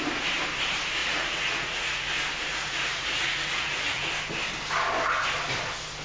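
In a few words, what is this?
scrubbing brush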